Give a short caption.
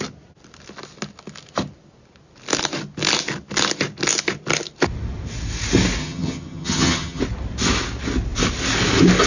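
Slime worked by hand: glossy orange glitter slime gives clusters of sharp crackling clicks.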